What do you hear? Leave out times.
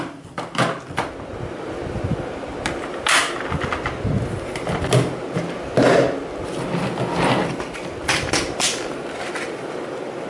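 Hard plastic parts of a cereal and legume dispenser knocking and clicking as they are fitted back together, in quick irregular taps with a few louder knocks.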